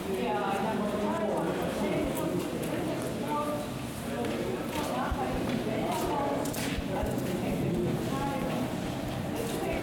The Underground station, trains comming and going, and sometimes it´s amazingly silent!